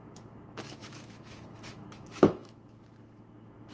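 A table knife scraping and tapping against a serving tray while slime is stirred and worked by hand, a string of light clicks with one sharp knock about two and a half seconds in.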